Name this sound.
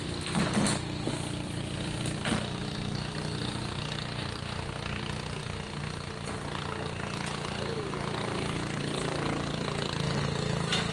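engine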